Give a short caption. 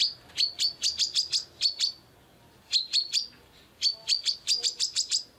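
Female brown-throated sunbird (kolibri kelapa) calling in quick bursts of rapid, sharp, high chips.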